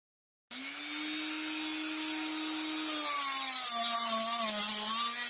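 Rotary tool with a rubber sanding drum running at speed, its sound starting abruptly under a second in. From about three seconds in its motor pitch drops and wavers and a gritty hiss rises as a 4 mm wooden dowel is fed against the drum, sanding a flat on it.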